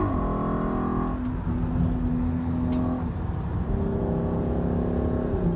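Audi TT Mk2's engine revving hard under acceleration, heard inside the cabin, its pitch dropping at a gear change shortly after the start and again near the end, over steady road rumble. No wind whistle comes from the freshly raised frameless door window.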